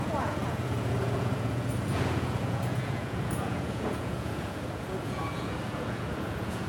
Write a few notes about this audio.
Walking in a small alley, Traditional Market, Traffic Sound, Freezer sound, Zoom H4n